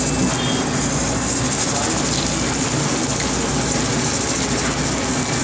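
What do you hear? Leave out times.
Oil in a kadai sizzling steadily as mixed-dal pakoda batter deep-fries.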